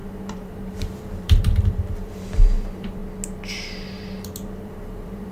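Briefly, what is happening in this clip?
Computer keyboard and mouse being used: scattered single key presses and clicks.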